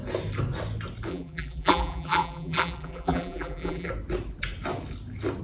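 Close-up biting and chewing of a raw long bean: a run of crisp crunches, strongest about one and a half to two and a half seconds in.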